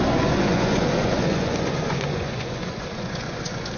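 A pickup truck driving on a sealed road: a steady low engine hum with tyre noise, easing off slightly.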